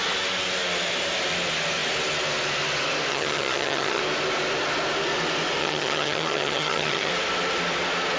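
Four 500cc single-cylinder speedway bikes racing together, their engines running hard in a loud, continuous blare with the pitch rising and falling slightly as they power through the bend.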